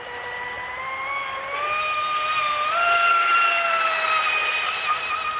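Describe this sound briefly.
Radio-controlled outrigger racing boat running flat out across the water.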